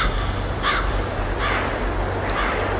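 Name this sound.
crow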